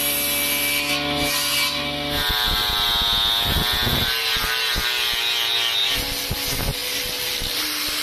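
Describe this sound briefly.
Table saw running and cutting through the willow of a cricket bat, with a steady hum.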